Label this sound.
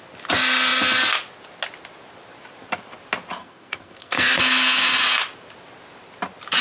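electric screwdriver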